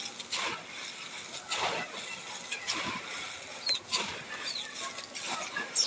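Dry, gritty red dirt being scooped and poured through hands onto a hard floor: a soft, crumbly rustle that swells each time a handful is dropped, about every second.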